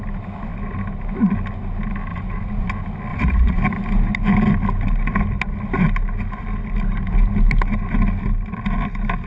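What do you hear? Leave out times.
Airflow rushing over the microphone of a hang glider's camera during its low landing approach, with irregular buffeting knocks and rattles.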